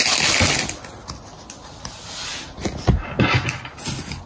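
Wrapper of a rack pack of trading cards crinkling as it is torn open, for about the first second. Then faint rustles and soft taps of the cards being handled.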